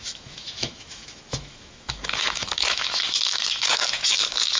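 Foil wrapper of a Topps baseball-card jumbo pack crinkling as it is handled and torn open. It starts with a few light taps, and a dense crackle sets in about two seconds in.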